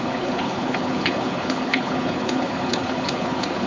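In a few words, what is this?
clicks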